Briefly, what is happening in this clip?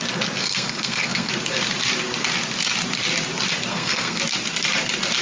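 Rubik's cube faces being turned by hand.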